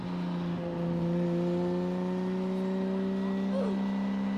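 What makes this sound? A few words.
car engine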